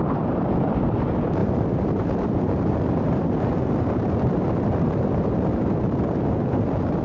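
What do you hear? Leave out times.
Steady, even rush of wind buffeting the microphone on the deck of a moving cruise boat, with the boat's own running noise blended in.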